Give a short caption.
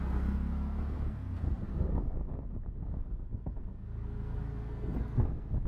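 Ride in an auto-rickshaw.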